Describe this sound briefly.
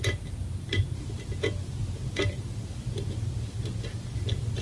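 Scattered small metallic clicks and ticks, bunched in a few clusters, from a screwdriver turning the small screws and nuts that fix sheet-metal brackets onto a Stirling engine kit's metal base. A low steady hum lies under them.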